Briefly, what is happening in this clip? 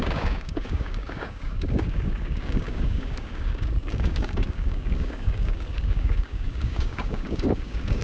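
Wind rushing over a chest-mounted action camera's microphone as a mountain bike descends a dirt trail at speed. Tyres roll and skid over dirt, and the bike knocks and rattles over bumps.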